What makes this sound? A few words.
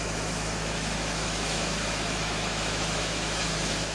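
truck engine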